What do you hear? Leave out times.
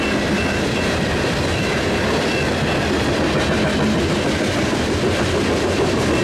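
A loaded coal train's cars roll past at a grade crossing: a dense, steady rumble with clickety-clack from the wheels.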